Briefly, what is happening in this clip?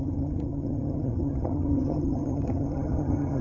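Wind buffeting the microphone of a camera on a moving bicycle, over the rumble of tyres rolling on an asphalt cycle path.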